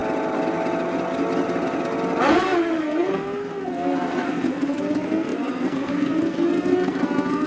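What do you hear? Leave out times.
Kawasaki KZ drag bike's engine idling steadily close by, with its pitch sweeping up and down a few times as revs rise and fall.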